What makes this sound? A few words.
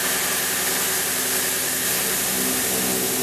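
milling machine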